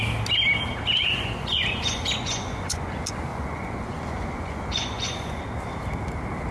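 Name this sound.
bird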